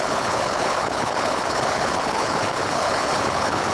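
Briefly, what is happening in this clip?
Steady, loud rush of wind and engine noise in the open cockpit of a PT-13 Stearman biplane in flight, with its radial engine running beneath the wind buffeting the microphone.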